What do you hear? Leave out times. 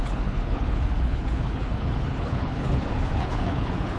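Busy city street traffic: cars, taxis and buses running past in a steady low rumble, with a few faint clicks.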